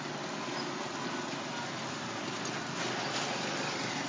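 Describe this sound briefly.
Steady sizzle of banana fritters deep-frying in a wok of hot oil, mixed with the steady hum of a small engine running close by.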